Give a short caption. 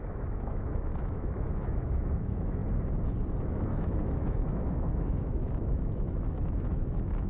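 Lava fountain erupting from the Fagradalsfjall volcano's crater.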